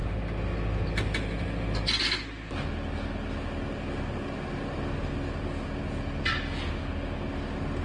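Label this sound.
skid steer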